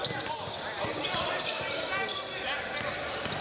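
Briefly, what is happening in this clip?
Basketball game in a large gym: the ball bouncing on the hardwood floor and players and spectators calling out, all echoing in the hall.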